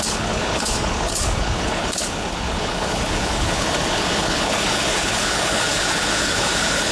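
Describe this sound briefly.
Sharp hammer blows on a roof, in short irregular runs of two or three strikes with pauses, over a steady background rumble and a faint high tone.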